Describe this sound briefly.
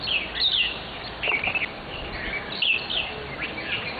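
Small songbirds chirping.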